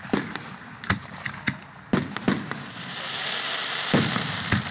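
Aerial fireworks shells bursting overhead: about a dozen sharp bangs at uneven intervals, the loudest a little over four seconds in, with a hissing rush that swells from about three seconds in and then fades.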